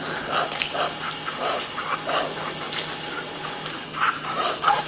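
A hunting laika whining faintly in a few soft whimpers, with a few short high chirps in the background.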